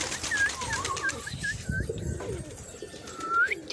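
A flock of domestic pigeons taking off, wings clattering, with a few short whistled notes at first and a loud whistle that rises and then swoops down near the end. Faint pigeon coos sound underneath.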